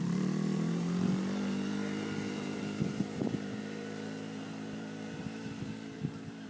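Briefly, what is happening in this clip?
Polaris Outlaw 50 youth ATV's small engine pulling away.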